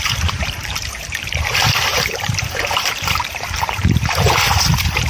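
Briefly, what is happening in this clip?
Shallow stream water trickling steadily.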